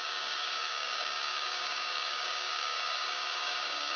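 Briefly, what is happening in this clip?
Milling machine running with an end mill cutting a radius into cast-iron castings: a steady machining noise with a constant spindle hum.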